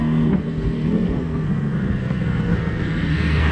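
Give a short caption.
Yamaha RD350's two-stroke parallel twin running through DG expansion chambers, heard from the rider's seat, with its revs rising and falling again and again. Wind rushes over the microphone.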